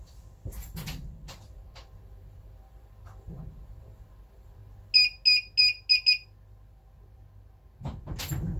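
Hikvision IDS-7216 AcuSense DVR's built-in buzzer giving its audible-warning bleep: a quick run of about five short high beeps, about four a second. It signals that the DVR's face detection has picked up a face. A few faint knocks come before it.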